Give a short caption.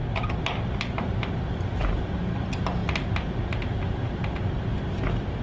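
Light, irregular clicks and ticks of a small hand driver turning and seating the wheel-cover screws of a plastic VMX 450 RC dirt bike rear wheel as they are tightened by hand, over a steady low hum.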